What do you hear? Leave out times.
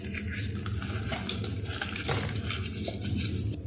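Crunchy, powdery reformed chunks made with fizzy water being crushed: a run of irregular crunches and crumbling, with a low steady hum underneath.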